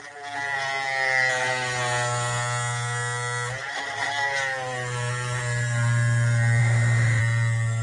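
Small pen-style rotary tool running with a fine whirr as its bit grinds out the plastic socket in an action figure's hand, a little at a time, so that a ball peg sits deeper. The pitch sags as the bit bears in and briefly cuts out about four seconds in.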